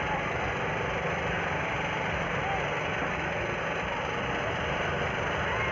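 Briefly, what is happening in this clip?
Crowd hubbub at a busy fair: many voices talking at once, with no single voice standing out, over a steady low engine-like hum.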